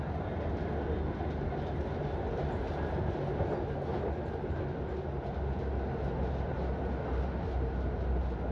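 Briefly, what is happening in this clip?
Interior ride noise of a 1965 ASEA M28 tram running along the track: a steady low rumble of wheels on rails.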